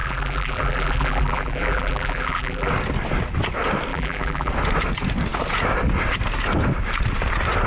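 Downhill mountain bike ridden fast over rough ground: a continuous rattle of irregular knocks and clatter over a low rumble of wind and tyre noise.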